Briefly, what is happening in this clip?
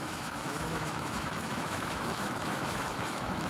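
A dried burger burning violently in molten potassium chlorate, a loud, steady rushing hiss like heavy rain. The chlorate is breaking down and releasing oxygen, which drives the fierce combustion.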